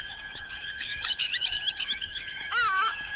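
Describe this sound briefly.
Natural outdoor ambience of insects and birds.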